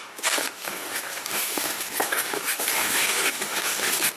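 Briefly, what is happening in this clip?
Crumpled newspaper packing rustling and crinkling in irregular bursts as it is pulled out of a cardboard shipping box, with the box being handled.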